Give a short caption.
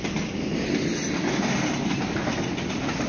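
Freight cars of a long train (covered hoppers and gondolas) rolling steadily past: a continuous rumble of steel wheels on rail, with a repeated clickety-clack as the wheels cross rail joints.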